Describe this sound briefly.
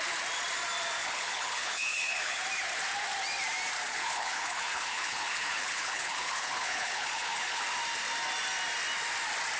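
Theatre audience applauding steadily and loudly, with cheering voices throughout and four loud calls rising above the clapping.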